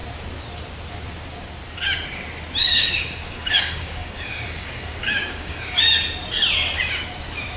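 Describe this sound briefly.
Alexandrine parakeets calling.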